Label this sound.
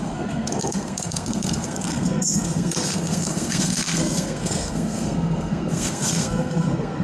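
plastic wrap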